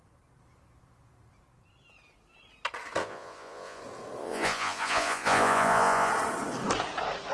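Skateboard on concrete: a sharp clack of the board about two and a half seconds in, then loud, gritty wheel rolling over the rough surface with further clacks from the board.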